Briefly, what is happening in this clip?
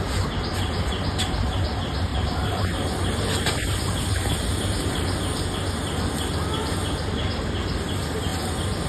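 Outdoor ambience: a small bird or insect chirping in quick, evenly repeated high notes over a steady low hum.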